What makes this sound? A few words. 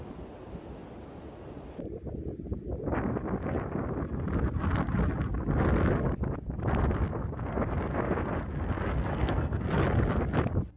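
wind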